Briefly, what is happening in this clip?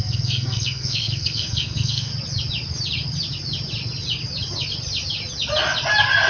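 Outdoor insect chorus: a steady high buzz with rapid, regular pulsing, over a low rumble.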